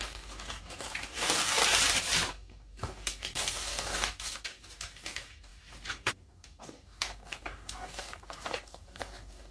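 Crinkling and rustling of the backing paper of a Dr. Oetker ready-rolled fondant sheet as it is pulled from its cardboard box and unrolled on a countertop, with small clicks and a louder rustling rush about a second in.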